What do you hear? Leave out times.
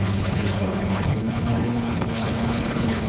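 Toro zero-turn riding mower's engine running steadily under mowing load, a constant drone whose pitch shifts a little now and then.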